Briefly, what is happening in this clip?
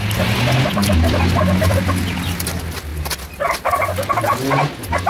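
Chickens clucking.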